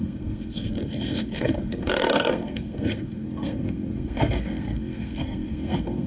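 Foil-lined paper lid of an instant noodle cup being peeled back by hand: faint scratchy rustling, with a louder rustle about two seconds in and a few short crackles near the end.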